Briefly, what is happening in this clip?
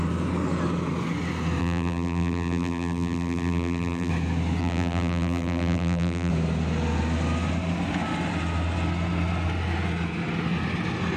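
Kubota combine harvester's diesel engine running steadily with a deep, constant hum as the machine cuts rice, its mechanical noise filling the background.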